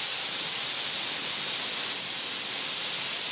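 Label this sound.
water spray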